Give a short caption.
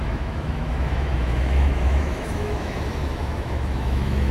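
Bus and street traffic noise.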